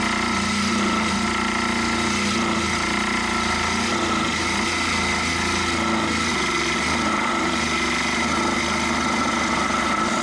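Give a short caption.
Milwaukee 12-volt compact reciprocating saw with a wood-cutting blade running steadily with a constant whine as it cuts an access opening through a wooden cabinet panel.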